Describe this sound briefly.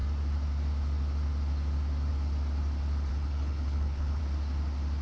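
Diesel engine of an 8060 rice combine harvester running at a steady low hum as the machine reverses.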